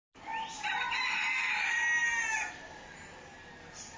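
A single long bird call lasting about two seconds, rising at the start and dropping away at the end, followed by fainter bird sounds.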